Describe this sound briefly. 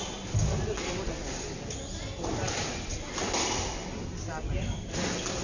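Squash rally: the ball is struck by racquets and knocks against the walls and glass of a court, echoing in the hall.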